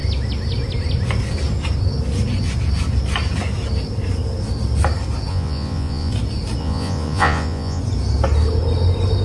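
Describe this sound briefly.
Crickets chirping steadily, with bird calls coming in now and then as runs of falling chirps. A few sharp taps of a chef's knife striking a bamboo cutting board stand out.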